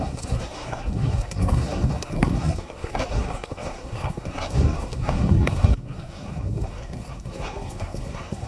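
Footsteps of a person walking briskly through tall grass and brush, uneven thuds with rustling of vegetation; the rustling drops off abruptly about six seconds in.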